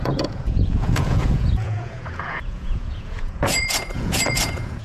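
Steel fillet knife clinking against a table or tray: a few sharp metallic knocks, a softer one about a second in and two louder ones near the end that ring briefly, over a low rumble.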